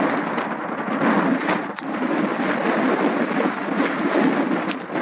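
Boeing 767-200 freighter landing: a steady rush of its jet engines as the main wheels touch down on a wet runway and throw spray. A few sharp clicks, one stronger about two seconds in.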